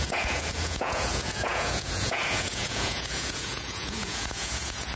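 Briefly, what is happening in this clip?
Jet of water from a garden hose nozzle hissing steadily as it strips algae off a concrete floor.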